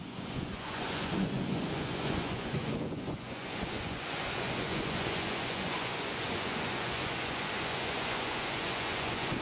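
Strong storm wind blowing hard past the microphone, with a rumbling buffet on the mic. The gust swells about half a second in and holds steady until it drops back near the end.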